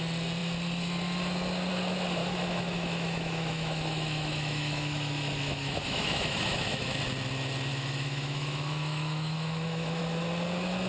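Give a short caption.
Motorcycle engine on track, heard onboard with wind rushing over the microphone.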